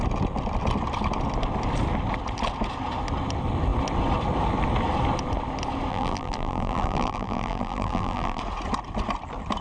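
Wind buffeting the camera and the rumble of a Kona Process 134 mountain bike's tyres rolling over a dirt trail, with many small clicks and rattles from the bike over the rough ground.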